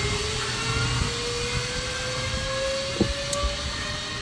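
Zipline trolley pulleys whirring along the steel cable, a whine that climbs slowly in pitch as the rider picks up speed. A steady rush of wind noise runs under it, and there is a short click about three seconds in.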